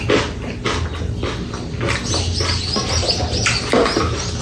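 Chopsticks clicking against a pan and bowl and faint eating sounds, with a sharp chopstick tap on a plastic bowl about four seconds in. A bird chirps in a quick run of short high notes around the middle.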